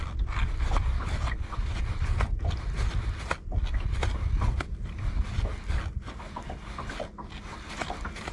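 Spinning reel being worked during a lure retrieve, giving irregular clicks and scrapes, over a steady low rumble of wind on the microphone.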